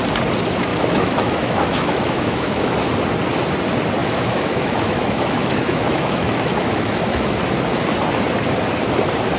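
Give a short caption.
River rapids rushing over boulders, a steady, even roar of white water.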